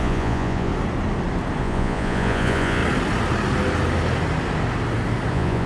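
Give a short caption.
Street traffic: cars and motorcycles passing on a city street, engine and tyre noise throughout.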